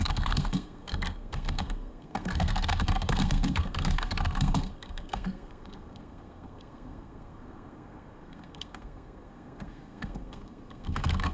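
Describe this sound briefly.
Typing on a computer keyboard: fast runs of key clicks in three bursts.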